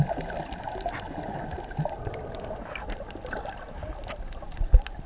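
Underwater sound picked up by a submerged camera while snorkeling: muffled water movement with many faint scattered clicks and crackles. There is one louder thump about five seconds in.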